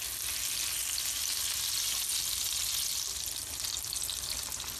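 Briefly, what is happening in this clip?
Sweet pumpkin chunks and prawns sizzling in oil and sauce in a non-stick frying pan.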